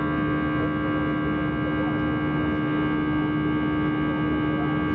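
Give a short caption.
Airbus A320 jet engines at climb power, heard from inside the cabin beside the wing.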